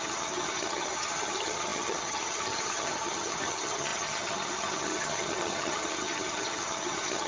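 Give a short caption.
Water flowing through a plumbing pipe: a steady, unbroken rushing hiss with a faint hum in it.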